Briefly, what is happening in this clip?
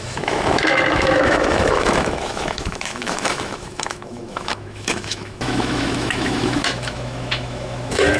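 Commercial kitchen sounds: liquid sloshing and pouring, with sharp clicks of metal utensils, over a steady machine hum.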